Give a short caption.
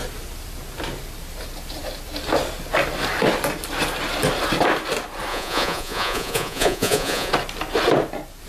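Cardboard box being handled.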